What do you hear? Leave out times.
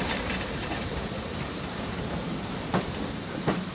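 A train of vintage wooden-bodied passenger carriages rolling past, its wheels making a rushing noise and clacking over rail joints a few times. The sound fades steadily as the last vehicle draws away.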